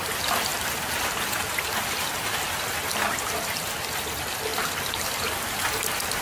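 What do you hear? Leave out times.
Steady soft rain with many close drips and trickling water.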